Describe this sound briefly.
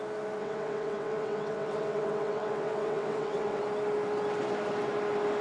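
Diesel-electric locomotive 42103 approaching at speed with a train: a steady engine drone with a held whine, growing steadily louder.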